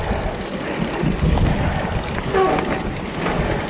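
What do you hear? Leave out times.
Mountain bike riding over a rough, rocky trail: a rumbling mix of tyre noise and wind buffeting the microphone.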